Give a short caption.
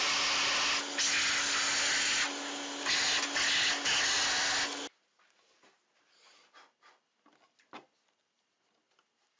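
A small electric motor runs loudly with a steady hum under a rush of air, the air noise swelling and dipping several times.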